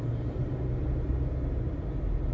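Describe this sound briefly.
Car interior noise while driving slowly: a steady low rumble of engine and tyres.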